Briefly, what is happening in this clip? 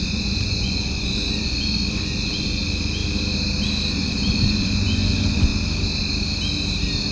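Woodland ambience.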